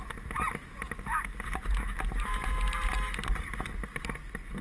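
Wind buffeting the microphone of a camera on a moving bicycle, with scattered clicks and rattles from the bike as it rides over the road.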